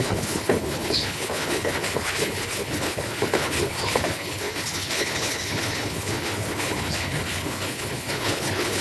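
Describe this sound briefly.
Wide bristle paintbrush scrubbing foamy cleaner back and forth over a car's painted metal hood: a steady, fast scratching of bristles on wet paint, with a few sharper clicks. The brush is working a dish-soap and floor-cleaner mix into yellowed white paint to lift the discoloration.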